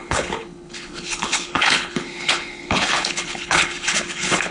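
Scattered light clicks and taps of hard plastic from handling DJI FPV flight batteries in the charging hub, which they sit in loosely without locking, over a faint steady hum.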